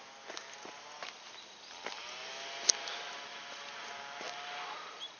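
Footsteps on the grassy mound: a few soft, irregular steps and brushes, with a faint steady hum in the background from about halfway in.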